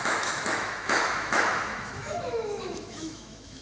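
Spectators clapping and cheering after a point in a table tennis match, the applause fading out after about two seconds, followed by a single voice calling out with a falling pitch.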